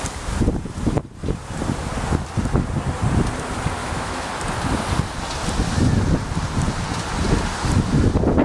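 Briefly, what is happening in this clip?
Strong, gusty wind buffeting the microphone, in uneven low rumbles and thumps.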